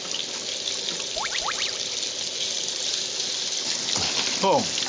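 Beef sirloin sizzling steadily on a grill plate over a portable gas burner.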